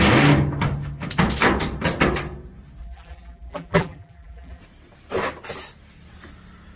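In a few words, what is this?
machine parts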